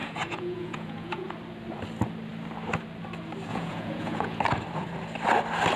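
Clear plastic wrapping and paper packing crinkling and rustling under hands, with scattered sharp crackles and taps. The rustle is densest about four and a half to five and a half seconds in.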